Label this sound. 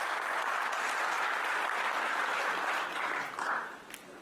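applause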